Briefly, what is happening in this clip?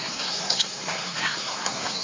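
A few very short, high-pitched rising chirps from an animal over a steady outdoor background, with some faint clicks.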